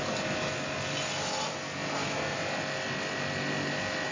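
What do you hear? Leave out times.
Pressure washer spraying water over a motorcycle: a steady hiss of spray with a motor hum.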